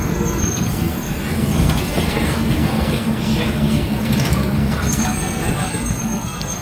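Steady low rumble of a monorail train running along its elevated beam, heard from inside the cab.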